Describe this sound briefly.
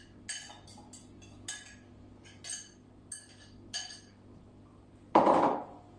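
A metal spoon clinking and scraping against glass bowls: a quick run of light taps as seasoning is knocked off the spoon from a small glass bowl into a larger bowl of raw pumpkin cubes.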